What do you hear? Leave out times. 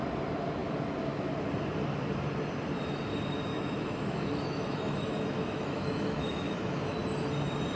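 E4 series double-deck Shinkansen entering the platform and slowing to a stop: a steady running rumble.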